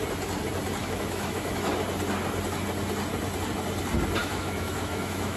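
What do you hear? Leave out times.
2008 Heidelberg Speedmaster SM52-2 two-colour sheet-fed offset printing press running steadily with a low hum.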